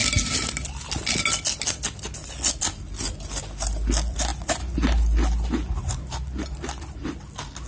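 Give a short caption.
Potato crisps being crunched and their packet crackling close to the microphone.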